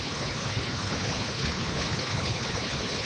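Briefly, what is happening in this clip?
Heavy rain falling steadily.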